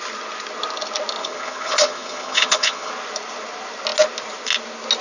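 Desoldering pump and soldering iron at work on a double-sided circuit board, clearing solder from the empty capacitor holes: a scattering of sharp plastic clicks and snaps, a few in quick bunches, the loudest near the end.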